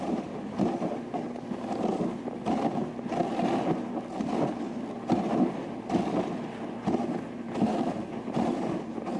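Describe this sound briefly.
Wooden dog sled running over packed snow behind a dog team: continuous scraping of the runners on the snow, with frequent small knocks and rattles from the moving sled.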